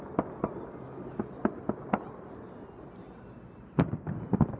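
Festive fireworks display going off: a quick series of sharp bangs over the first two seconds, then a tighter cluster of bangs about four seconds in.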